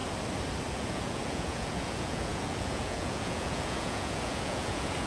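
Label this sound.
waterfall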